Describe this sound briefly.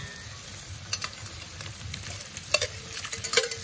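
Eggplant and tomato sauce sizzling and bubbling in a cast-iron kazan while a metal skimmer stirs it, clicking and scraping against the pot in two clusters of strokes.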